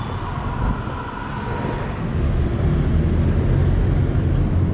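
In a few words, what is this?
traffic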